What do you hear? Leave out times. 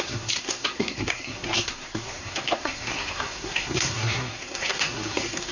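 Wet chewing and lip smacking while eating fufu and egusi soup with goat meat by hand, with many sharp mouth clicks throughout. Sticky food squishes between the fingers.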